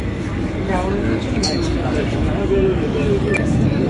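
Metro train running between stations, heard from inside the passenger car as a steady low rumble. Someone coughs at the start, and passengers' voices are heard over it.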